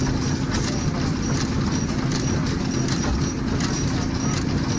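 Antique stationary gas engines running, with a steady low hum and a dense, even mechanical clatter of clicks and knocks. The nearest engine is an International Harvester Titan 6 HP.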